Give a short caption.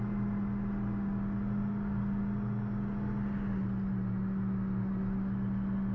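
JCB Fastrac 4220 tractor's six-cylinder diesel engine running steadily under load as it pushes a front snow plow.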